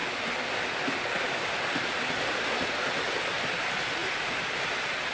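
Container wagons of an HO-scale model freight train rolling past close by on a curve: a steady rushing rumble of metal wheels on the track.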